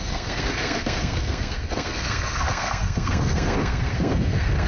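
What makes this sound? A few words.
snowboard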